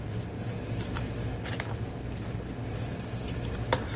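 Pieces of fried bacon broken up by hand and dropped into a metal pot of chili: a few faint crackles and light taps, the sharpest near the end, over a steady low hum.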